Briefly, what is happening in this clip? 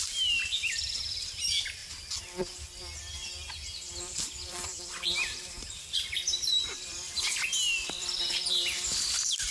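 Songbirds chirping and singing in woodland, short slurred notes repeating throughout, over footsteps and the rustle of walking through wet undergrowth.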